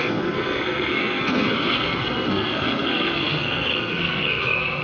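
1/14 scale radio-controlled semi-truck running slowly across a concrete floor, with a steady high whine and a single knock about one and a half seconds in.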